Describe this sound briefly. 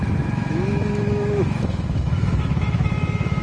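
Steady rumble of a moving vehicle's engine with road and wind noise.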